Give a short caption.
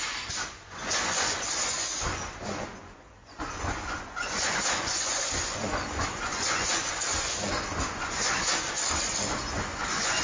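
Automatic welded wire mesh machine running: a dense clatter of mechanical knocks over a hissing noise from the welding line.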